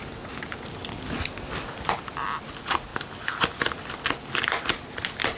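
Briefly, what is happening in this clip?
Blue painter's tape being peeled off the edge of an epoxy-coated tabletop, the thin cured epoxy along the edge cracking and snapping off. It comes as a long, irregular run of sharp cracks and crackles.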